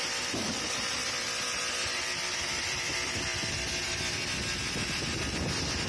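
Resistance seam welding machine working a drum barrel seam: a steady loud mechanical hum with many held tones and a high hiss. A low rumble grows over the last couple of seconds.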